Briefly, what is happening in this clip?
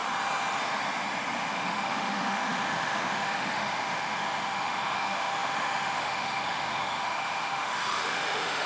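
Small portable hair dryer running steadily, blowing air on a telescope's corrector plate to clear dew; a steady rush of air with a motor whine.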